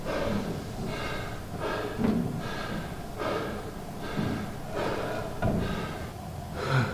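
A man panting and gasping hard in quick, regular breaths, quicker than one a second, from all-out pedalling on a generator exercise bike; the breaths grow quieter near the end.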